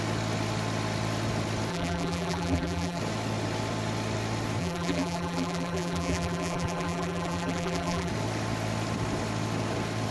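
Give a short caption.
Massey Ferguson 240 tractor's three-cylinder diesel engine running steadily as the tractor drives along at an even speed, heard close to its upright exhaust stack with a constant low drone.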